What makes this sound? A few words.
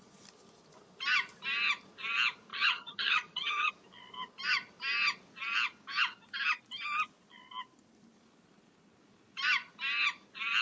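plastic bag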